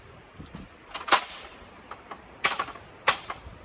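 Aluminum extension ladder clanking as it is taken down and moved: sharp metal knocks, the loudest about a second in and two more near the three-second mark.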